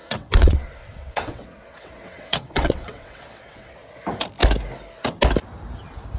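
Timber roof battens being nailed down onto rafters through roofing membrane: about nine sharp knocks at uneven intervals, several in quick pairs.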